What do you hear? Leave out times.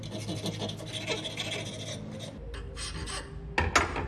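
Hand file rasping back and forth across the cut end of a fibreglass tent pole held in a vise, bevelling off its sharp, splintery edges.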